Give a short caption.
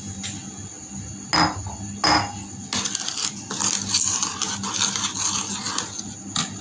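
Metal spoon clinking against a glass bowl and a dish while banana slices are scooped out and dropped into milk. The clinks come at irregular moments.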